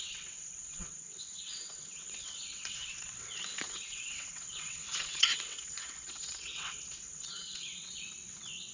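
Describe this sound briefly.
Woodland insect chorus: a steady high-pitched drone with scattered short chirps over it, and a faint low hum that wavers in pitch.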